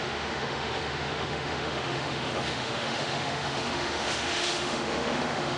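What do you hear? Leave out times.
Long Island Rail Road bi-level passenger coaches rumbling along the platform. After a cut, a DE30AC diesel locomotive runs with a steady drone.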